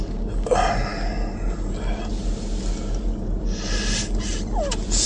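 Steady low hum in a car's cabin, with several short breaths over it.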